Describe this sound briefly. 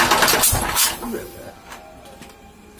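Small single-cylinder diesel engine of a generator set running with a fast, even knocking beat that grows louder.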